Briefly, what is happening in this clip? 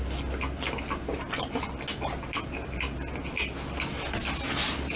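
Close-miked eating of smoked chicken: chewing and biting, with meat pulled apart by hand and many scattered sharp clicks.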